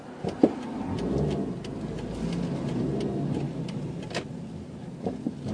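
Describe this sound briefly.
A car driving, heard from inside the cabin: a steady engine and road hum.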